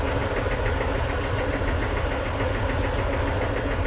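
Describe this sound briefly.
Sharp ES-TX8E top-loading washer-dryer in its spin cycle: the drum spinning at speed with a steady, unchanging motor hum and low rumble.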